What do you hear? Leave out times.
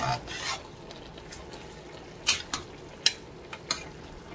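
A spatula stirring and tossing vegetables in a stainless steel pan.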